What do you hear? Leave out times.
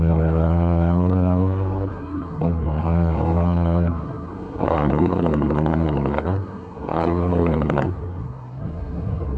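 Cummins M11 inline-six diesel running loud from its vertical exhaust stack, with the throttle coming on in repeated bursts that dip in between.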